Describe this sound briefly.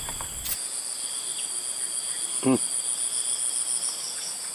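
Steady insect chorus, several shrill high tones held without a break.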